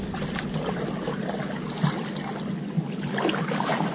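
Kayak paddling: the paddle dipping and splashing in the water with running drips, and a few short clicks and knocks.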